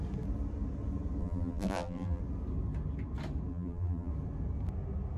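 Steady low rumble of a KCIC400AF high-speed train cabin under way, with a sharp knock about one and a half seconds in and a few lighter clicks and knocks after it.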